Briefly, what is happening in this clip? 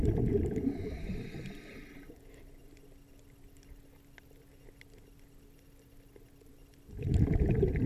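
A scuba diver breathing underwater, heard close to the camera.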